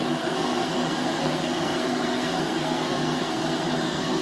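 Steady whirring hum and hiss of a kitchen cooker hood's extractor fan, running over a lit gas hob.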